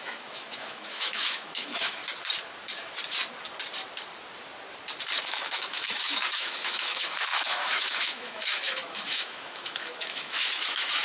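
Claws of a Staffordshire bull terrier and a Jack Russell terrier scrabbling and clicking on a wooden floor as the two dogs wrestle in play. The clicks come in rapid bursts, with a short lull about three and a half seconds in.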